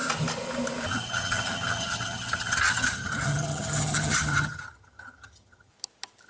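Velleman K8200 3D printer's stepper motors driving the axes, with steady humming tones that shift pitch between moves over clicking and rattling from the frame. The motors stop about four and a half seconds in, and a few faint clicks follow. The moves are the end-of-print motions, with the bed moving the finished part out from under the nozzle.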